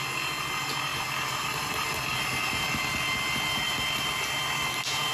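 Electric stand mixer running steadily, its beater turning through a thick batter in a stainless steel bowl, with a motor hum and faint whine. A sharp click about four and a half seconds in and a louder knock near the end.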